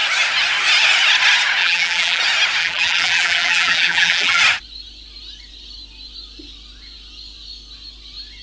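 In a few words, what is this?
animal chorus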